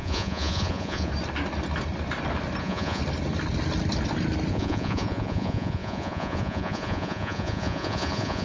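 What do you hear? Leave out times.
Diesel engine of a Kobelco long-reach excavator running steadily under hydraulic work as the boom and bucket move, with a few sharp knocks.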